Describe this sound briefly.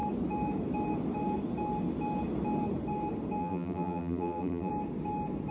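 Cairo Metro train pulling into an underground station and running along the platform: a steady rumble of wheels on rail.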